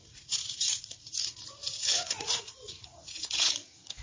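A small kitchen knife scraping and tearing the dry, papery skin off an onion, in about six short crackly strokes.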